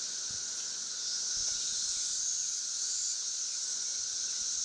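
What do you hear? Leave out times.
Dense chorus of 13-year periodical cicadas: a loud, steady, high-pitched buzz from countless insects at once, with a lower steady whine beneath it.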